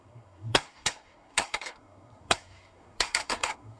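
A series of about a dozen sharp, irregular knocks and cracks, some coming in quick runs of three or four, over a low steady rumble.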